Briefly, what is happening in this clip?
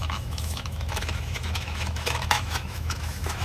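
Plastic packaging rustling and clicking as a model railroad hopper car is taken out of it by hand, over a steady low hum.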